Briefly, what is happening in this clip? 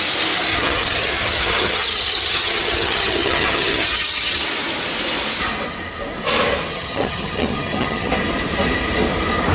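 Two small steam tank locomotives, F 13 and D 140, pulling away with a passenger train.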